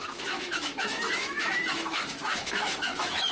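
Bird calls, most likely from red-legged partridges: soft low calls under a scatter of short chirps, with a brief rising whistle about one and a half seconds in.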